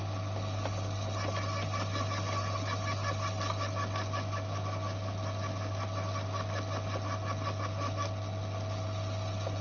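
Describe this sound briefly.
Electric garden shredder running steadily with a constant motor hum, its cutter chewing branches with a fast, rattling crunch that grows louder in stretches as branches are pushed in.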